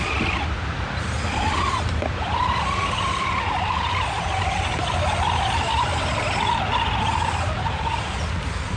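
RC model car's electric motor and gears whining, the pitch wavering up and down with the throttle, over a low rumble, with a sharp click about two seconds in.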